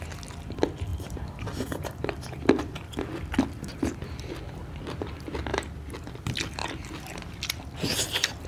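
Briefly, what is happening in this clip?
Close-up mukbang eating sounds: chewing and mouth smacking as wheat dhido with curry and greens is eaten by hand, with small clicks of fingers and food against steel plates and bowls.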